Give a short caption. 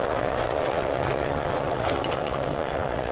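A steady low engine drone.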